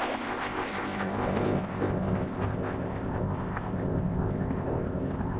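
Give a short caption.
Loud rushing jet noise from a Belgian Air Force F-16 fighter climbing through a display manoeuvre.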